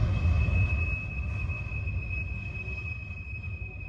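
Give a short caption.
Freight train cars rolling across a rail viaduct: a steady low rumble of wheels on rail with squealing wheels.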